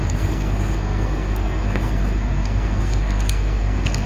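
A few faint clicks and light knocks of art supplies being handled and set down on a tabletop, over a steady low background hum.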